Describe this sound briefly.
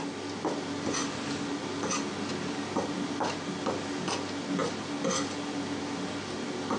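Metal spoon stirring salt into sifted flour in a ceramic mixing bowl: irregular light clinks and scrapes of the spoon against the bowl, with two sharper clinks late on, over a steady low hum.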